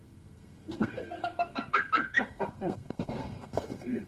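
A person laughing in quick repeated bursts, starting about a second in after a moment of near silence.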